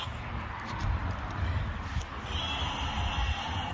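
Small battery motor of a toy bubble gun whirring with a steady high whine when the trigger is pulled: once briefly at the start, then again for over a second in the second half. A low rumble runs underneath.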